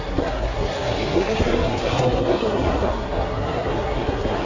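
Steady wind rumbling on the microphone over small waves washing against the jetty rocks.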